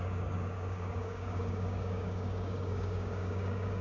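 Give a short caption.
Heavy diesel earthmoving machine running steadily, its engine note shifting a few times.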